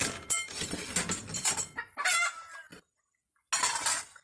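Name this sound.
chicken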